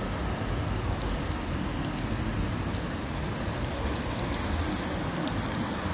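Steady hiss of rain and traffic on a wet city street, with scattered light ticks of raindrops.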